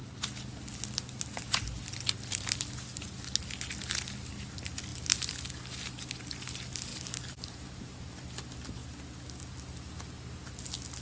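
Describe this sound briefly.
Soft butter slime squeezed, stretched and folded by hand, giving irregular small clicks and crackles, over a steady low hum.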